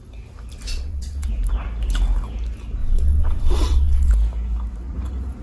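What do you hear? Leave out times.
Close-miked eating of duck curry with rice by hand.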